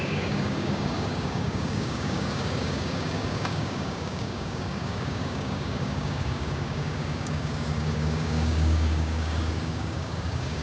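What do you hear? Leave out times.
Street traffic noise: car engines running and vehicles passing, as a steady roadside din.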